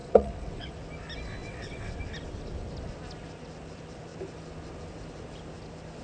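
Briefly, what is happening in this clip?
Outdoor waterhole ambience.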